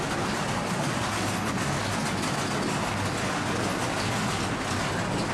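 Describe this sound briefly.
Model trains running on a layout's track, a steady rolling rattle with faint clicks of wheels over rail joints.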